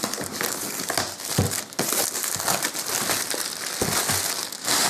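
Clear plastic shrink-wrap film being torn and peeled off a cardboard box, crinkling steadily with many small crackles and two sharper snaps between one and two seconds in.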